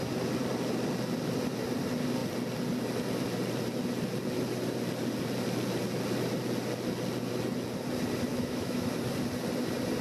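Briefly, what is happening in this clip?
Cabin noise of a Cessna TU206G in flight: its turbocharged piston engine and propeller make a loud, steady drone.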